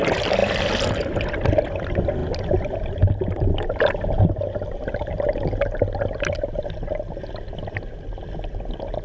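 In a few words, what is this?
underwater water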